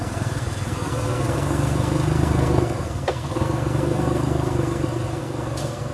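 A motor engine running, growing louder twice as if passing, with a short hiss near the end.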